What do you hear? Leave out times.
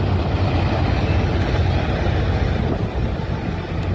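JCB backhoe loader's diesel engine running steadily as it drives along the road.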